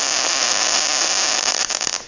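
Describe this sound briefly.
MIG welding arc from a Longevity MIGWELD 200S laying a bead on A500 grade B steel: a steady hissing crackle that cuts off suddenly.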